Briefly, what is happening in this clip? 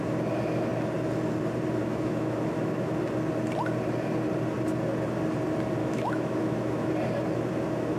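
Steady background hum with a few short clicks from a finger tapping through a smartphone's touchscreen menus.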